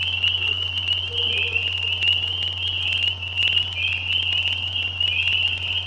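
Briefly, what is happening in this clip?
A dense breeding chorus of frogs calling from a lake.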